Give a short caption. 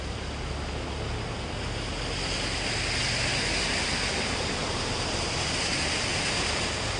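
A Mahindra tractor's diesel engine runs as the tractor drives through floodwater on the road, its tyres churning up a continuous rush of splashing water.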